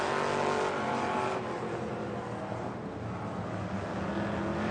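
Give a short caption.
Dirt-track stock car engine running hard as the car laps the oval, its pitch rising and falling with throttle down the straights and through the corners.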